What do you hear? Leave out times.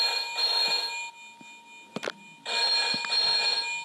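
A Deal or No Deal gaming machine's speaker plays the Banker's telephone ring: three British-style double rings, 'ring-ring', that announce a bank offer.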